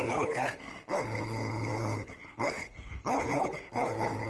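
Bakarwal dog barking and growling: a few sharp barks, then a long growl about a second in, more barks around three seconds in, and another long growl near the end.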